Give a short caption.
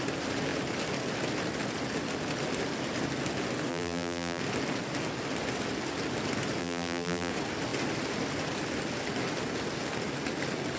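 Steady rain falling on garden trees, leaves and vegetable beds: an even, unbroken hiss of rainfall.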